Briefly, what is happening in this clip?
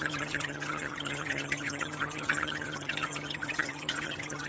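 Water trickling and splashing steadily from a spout into a fish tank.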